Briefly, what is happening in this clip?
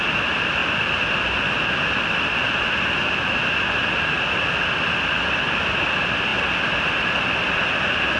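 Steady rushing of a waterfall and the river below it, an even noise that goes on without a break.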